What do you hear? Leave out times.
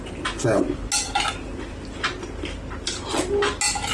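Eating with the fingers from a large bowl: irregular small clicks and taps of hands and food against the bowl.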